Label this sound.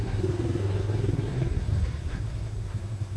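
engine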